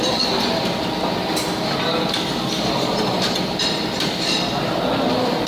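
Commercial conveyor toaster running with a steady hum and rattle, with several light clicks of metal tongs against its steel tray.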